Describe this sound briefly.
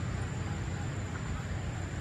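Crickets and other insects trilling steadily over a faint low background rumble.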